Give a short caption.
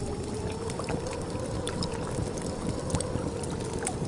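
Café background ambience: a steady noisy bed with scattered small clinks of cups and dishes, and a liquid pouring sound.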